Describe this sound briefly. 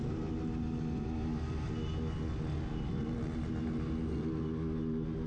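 Motorcycle engine running at a steady cruising pace, its pitch dipping and rising again a few times as the throttle eases and picks up, with other motorcycles riding alongside.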